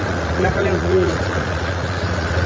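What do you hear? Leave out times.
An SUV engine runs at low speed as the vehicle drives slowly through floodwater on the road.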